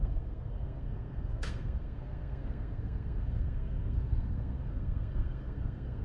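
Low, steady outdoor rumble, with one short hiss a little under one and a half seconds in.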